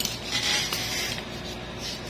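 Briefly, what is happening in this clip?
Small metal nail tool scraping and clicking against a toenail while an ingrown toenail is being cleaned out.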